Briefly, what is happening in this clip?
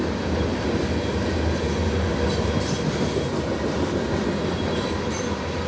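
Freight cars rolling past: a steady rumble of steel wheels on the rails, with scattered clicks and clanks from wheels and couplers here and there.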